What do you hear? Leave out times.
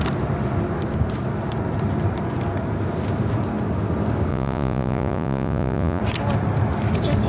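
Steady low drone of a moving car heard from inside the cabin: engine and road noise.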